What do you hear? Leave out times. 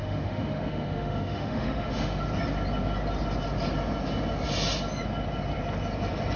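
Diesel rail traction at a station.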